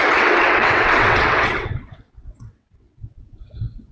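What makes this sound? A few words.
applause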